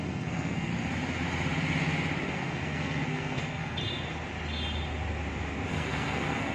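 Steady low rumble of a vehicle engine running, with two brief faint high chirps about three and a half and four and a half seconds in.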